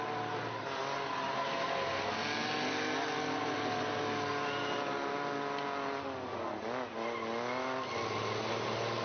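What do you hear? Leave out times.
Several mini-pickup engines revving hard at once in a demolition derby, their pitches rising and falling as the trucks push and ram each other.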